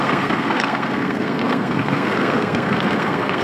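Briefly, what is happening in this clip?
Engine of a construction machine running steadily.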